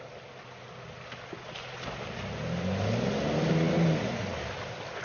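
Jeep Liberty Renegade's engine revving up as the 4x4 drives into a deep muddy water hole, with water sloshing against the front. The revs drop off again after the loudest point, about three and a half seconds in.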